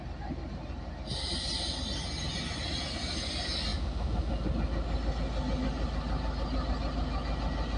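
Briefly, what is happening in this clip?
Passenger train rolling slowly past at close range, coaches first.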